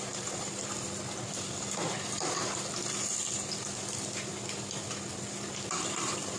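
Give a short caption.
Kwek-kwek, batter-coated eggs, deep-frying in hot oil in a pot with a steady sizzle.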